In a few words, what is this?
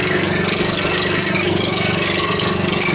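boat engine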